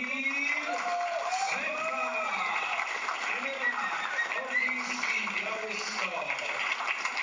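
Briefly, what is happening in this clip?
A man's voice speaking over a steady background haze, played back from a recording.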